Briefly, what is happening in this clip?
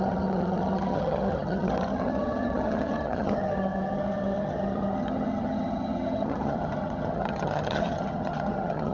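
1972 Toyota Celica 2.0GT's twin-cam four-cylinder engine at hard throttle, heard from inside the cabin, its revs climbing and dropping again and again through gear changes. Gravel hisses under the tyres, and stones crack against the underside now and then.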